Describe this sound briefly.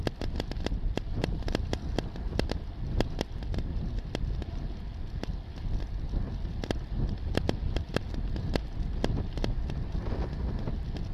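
Wind rushing over a bicycle-mounted camera's microphone while riding, with a low road rumble and frequent sharp clicks and rattles scattered irregularly throughout.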